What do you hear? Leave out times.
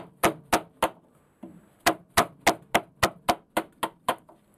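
Wood chisel chopping out the waste between saw kerfs in a pine block.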